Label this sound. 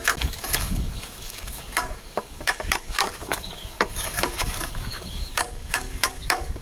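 hammer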